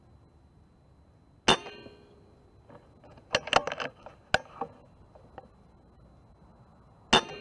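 Two shots from a Kral NP-02 PCP air rifle, about five and a half seconds apart, each a sharp crack with a brief metallic ring. Between them comes a quick run of clicks and knocks.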